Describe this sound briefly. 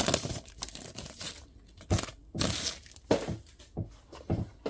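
Clear plastic wrapping being torn and peeled off a small cardboard model-car box.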